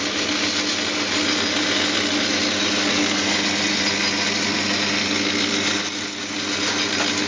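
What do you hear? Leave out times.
Metal lathe running while it turns a 304 stainless steel shaft, a steady machine hum with a whirr from the spindle drive.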